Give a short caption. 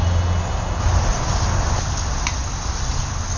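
Insects singing in a grassy summer meadow.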